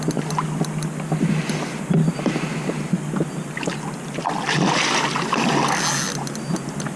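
Water splashing and scattered knocks beside a boat while a hooked carp is played close in, with a longer splash about five seconds in.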